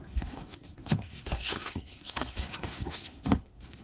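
Baseball cards being handled and sorted: quiet sliding and rustling of card stock, with a few light clicks as cards are set down, one about a second in and another near the end.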